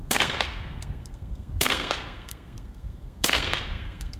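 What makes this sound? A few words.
pistol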